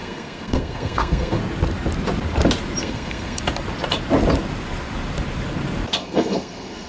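Nearby thunder breaking about a second after a lightning flash: a series of sharp, crackling cracks over a low rumble, the first crack the loudest, with a second burst of cracks near the end. Steady rain hiss underneath.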